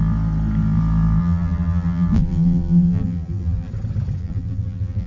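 Small outboard motor pushing an inflatable dinghy at a steady pace, then throttled back with a sharp click a little over two seconds in, dropping to a lower, uneven idle as the dinghy comes up to the sailboat's stern.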